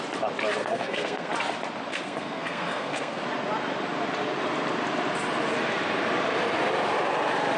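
Outdoor ambience with faint background voices and scattered light clicks, then an even rushing noise that grows steadily louder toward the end.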